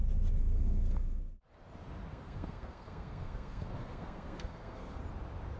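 A loud low rumble that cuts off abruptly about one and a half seconds in, followed by gusty wind blowing across the microphone.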